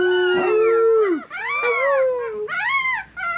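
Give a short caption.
Three-week-old Chihuahua puppies howling in high, wavering cries that rise and fall, several overlapping.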